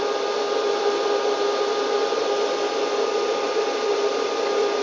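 Old bench power supply running steadily: an even noise with a constant hum tone and its overtones, described as loud.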